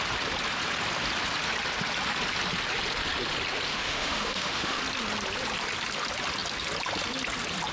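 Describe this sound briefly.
Steady rushing of Nachi Falls, a 133 m waterfall, heard from near its base.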